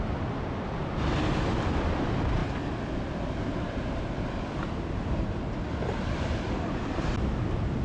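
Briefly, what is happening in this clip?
Sea surf washing over shore rocks, a steady rushing of water with wind buffeting the microphone.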